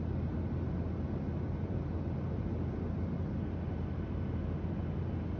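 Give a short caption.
Boeing 737-800 jet aircraft noise: a loud, steady rushing sound over a strong low hum.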